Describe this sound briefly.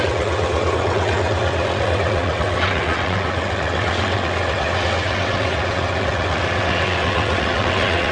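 Diesel engine of a Lima Model 65-T cable dragline running steadily with a fast, even low pulse while the machine works its bucket. The engine is a 220 Cummins.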